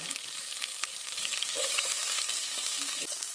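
Freshly added sliced onions frying in oil in a saucepan: a steady sizzle with many small crackles.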